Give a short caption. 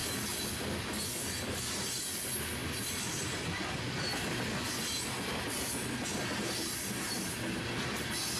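Coal hopper cars of a long freight train rolling steadily past at close range. The steel wheels on the rails make a continuous rumble and clatter.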